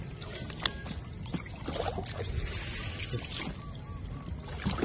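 Water trickling and splashing, with a sharp knock about a second in.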